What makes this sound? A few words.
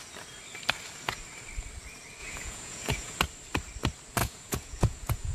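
hoe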